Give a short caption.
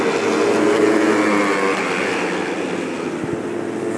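Several 400 cc production racing motorcycles running hard at high revs. Their engine note rises and falls as they go by and change gear.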